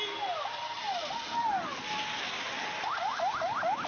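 Police siren sounding over a steady background hiss. Slow falling-and-rising sweeps switch about three seconds in to a rapid run of rising sweeps, several a second.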